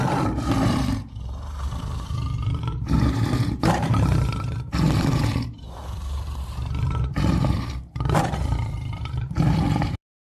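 Big cat roaring over and over: about eight loud roars with low growling between them. The sound starts and cuts off abruptly, as if edited in.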